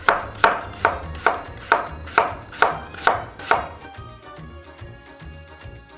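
Kitchen knife slicing a peeled raw potato into thin slices on a wooden cutting board: about ten even strokes, a little over two a second, each a crisp knock of the blade through the potato onto the wood. The cutting stops about three and a half seconds in.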